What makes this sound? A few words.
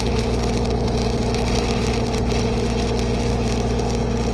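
welding arc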